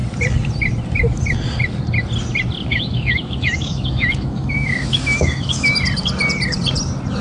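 A songbird singing a long run of short, evenly repeated whistled notes, about three or four a second, then a few longer slurred notes. There is a single light knock about five seconds in.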